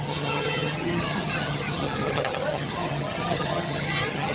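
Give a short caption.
Many people talking at once in a busy outdoor crowd, over a steady low rumble.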